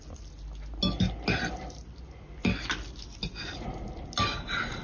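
Metal forks clinking and scraping against ceramic plates while ramen noodles are twirled, with about five short sharp clinks spread over the few seconds.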